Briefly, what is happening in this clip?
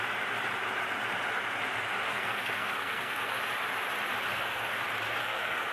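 Meltem C-120 walnut-hulling machine running with a full load: its drum tumbles the walnuts against the grater-sheet walls under a water spray, stripping the husks, a loud, steady, even churning noise without let-up.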